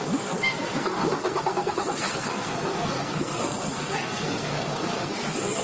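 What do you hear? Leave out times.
Mercury outboard motor running as a pontoon boat pulls away from the dock, its propeller churning the water.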